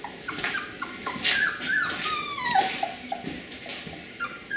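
Young beagle puppy whimpering and squealing: a string of short, high-pitched cries that fall in pitch, thickest about one and a half to two and a half seconds in and starting again near the end.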